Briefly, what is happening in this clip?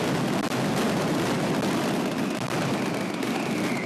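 Mascletà: a dense, unbroken barrage of firecracker bangs (masclets) going off in rapid succession.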